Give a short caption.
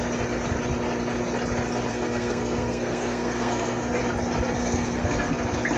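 A small water pump running with a steady hum over a constant trickle of water.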